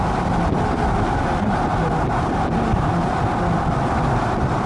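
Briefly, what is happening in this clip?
Car driving along a highway, heard from inside.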